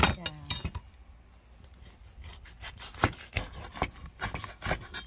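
Cleaver chopping through small sunfish on a wooden cutting board: sharp knocks of the blade hitting the wood, several in quick succession from about three seconds in, with scraping and rubbing between.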